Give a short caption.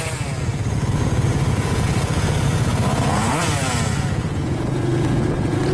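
Off-road engines running.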